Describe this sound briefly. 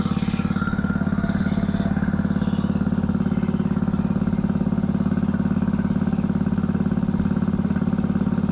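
An engine aboard a small fishing boat running steadily at an unchanging speed, its even hum loudest in the low range.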